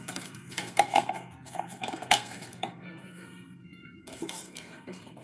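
Irregular metallic clicks and clinks of hands handling the opened radiogram chassis and its cables, over a faint steady low hum.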